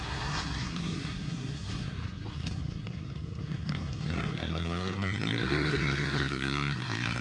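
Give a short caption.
Motorcycle engine running in the field.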